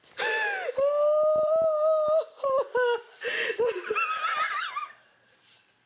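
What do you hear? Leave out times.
Hard, helpless laughter from young women.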